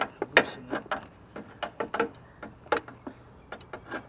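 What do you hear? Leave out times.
Irregular clicks, taps and knocks of hand tools and metal hose fittings being worked loose on a 2009 Prius's inverter coolant pump hoses.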